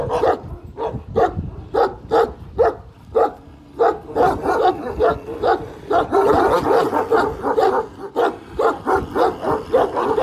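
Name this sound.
dog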